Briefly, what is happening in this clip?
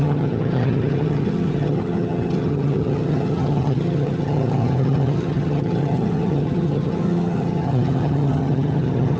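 Engine of a small open-wheel dirt-track race car heard onboard at racing speed.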